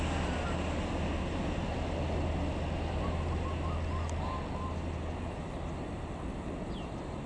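Argo Lawu express passenger train's last coaches rolling away on the track: a steady low rumble and hum that slowly fades, with a few faint high chirps about halfway through.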